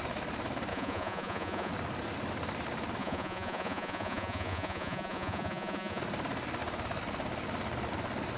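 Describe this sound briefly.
MH-60 Jayhawk helicopter running on a ship's flight deck with its rotors turning: the steady rush of the twin turboshaft engines and rotor, with a constant high turbine whine over it.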